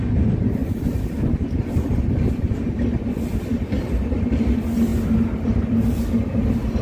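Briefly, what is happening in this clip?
Passenger coaches of the Wainganga Superfast Express rolling slowly past, running through the station without stopping.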